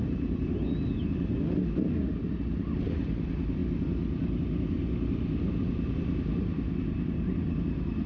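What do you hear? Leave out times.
Sport motorcycle's engine running steadily at low revs as it rolls slowly, heard from on board the bike.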